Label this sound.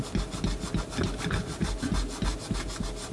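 eraser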